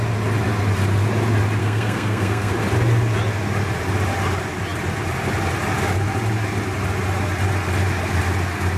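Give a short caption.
Big-engined pro street Chevy Novas running at low speed.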